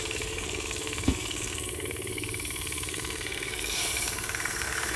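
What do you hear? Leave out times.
Miniature engine-driven chilli grinding mill running steadily with a fast, even pulsing as it grinds chillies into flakes. Five sharp clicks stand out, spread through the run.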